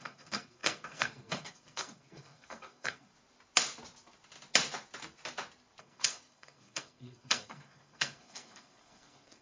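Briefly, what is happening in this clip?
Plastic snap clips of a Dell Inspiron 15 3558's case clicking loose as the case halves are pried apart along the seam with a plastic pry tool. The clicks are sharp and irregular.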